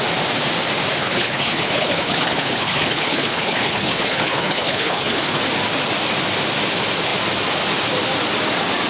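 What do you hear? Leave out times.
A torrent of rainwater runoff rushing down stone steps and a paved hillside path: a steady, unbroken rush of water.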